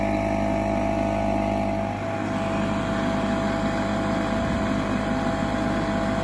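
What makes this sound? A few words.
engine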